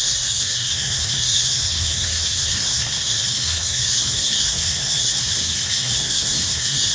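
Steady high-pitched chorus of insects, unchanging throughout, with a low steady rumble underneath.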